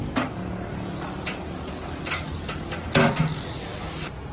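Street noise: a steady low rumble of road traffic with a few sharp knocks scattered through it, the loudest a heavy low thump near the end.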